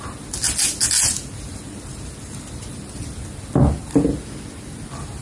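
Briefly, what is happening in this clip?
Glitter-coated foam balls handled over slime: two bursts of crackly scratching as the balls are rubbed together between the fingers, with a few soft, dull thuds as balls are pressed into the slime.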